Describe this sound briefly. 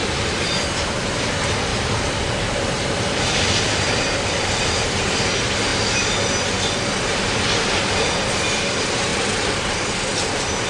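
Container freight train wagons rolling past on steel rails with a steady rumble of wheels and track.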